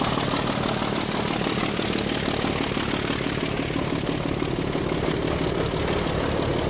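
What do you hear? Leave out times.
English Electric diesel-electric locomotive Dg 770 accelerating a train away from a standstill.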